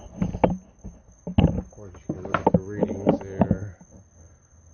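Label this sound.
handling knocks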